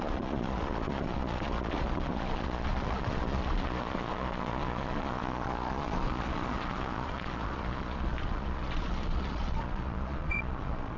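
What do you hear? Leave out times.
Wind rumbling on the microphone of a moving bicycle, with road traffic.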